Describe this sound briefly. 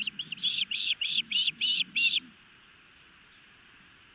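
Juvenile osprey food-begging at the nest.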